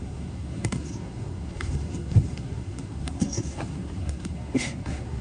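A cat playing with a cloth toy: scattered light taps, scratches and rustles as it grabs and tugs. One louder thump comes about two seconds in, all over a low steady hum.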